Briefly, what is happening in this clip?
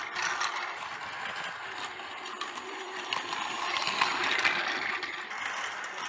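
Battery-powered Plarail toy train, a Sanyo 3000-series model, running on plastic track: a steady whirring of its small geared motor and wheels, with scattered clicks.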